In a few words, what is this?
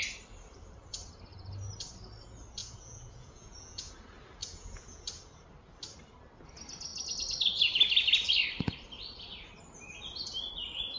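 bird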